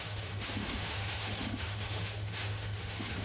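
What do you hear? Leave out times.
Thin plastic shopping bag rustling and crinkling as a hand rummages inside it, with crackles coming and going unevenly over a steady low hum.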